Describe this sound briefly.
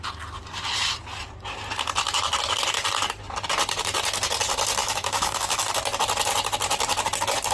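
A circuit breaker's small metal contact strip rubbed quickly back and forth on sandpaper, scraping off the burnt black deposit that was making the contact intermittent.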